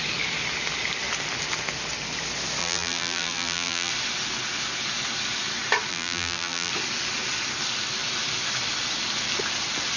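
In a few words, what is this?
frying food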